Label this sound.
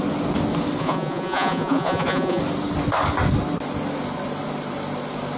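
straw in glass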